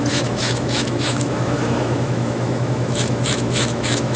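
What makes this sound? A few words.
safety razor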